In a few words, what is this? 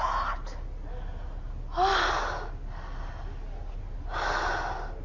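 gasp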